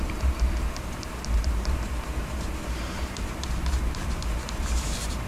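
A pen tip ticking lightly on paper as short strokes are drawn, about three or four ticks a second with a pause midway, over a low steady hum.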